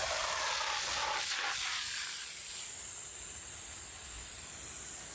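Aerosol spray can discharging in one long, unbroken hiss as it sprays white foam onto the road.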